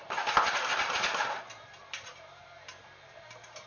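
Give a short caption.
Stainless pot with a glass lid shaken on the stovetop.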